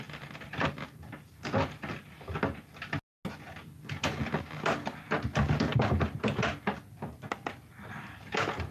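Screwdriver and hands working a screw out of an old TV's cabinet: irregular clicks and knocks, busiest about halfway through.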